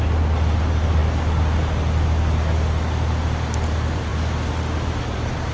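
Steady low engine drone of a yakatabune houseboat, easing off slightly near the end.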